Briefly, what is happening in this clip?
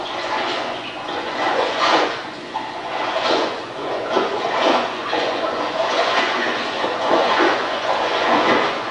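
Water splashing and sloshing as laundry is washed by hand in shallow lake water. The sound comes in uneven swells.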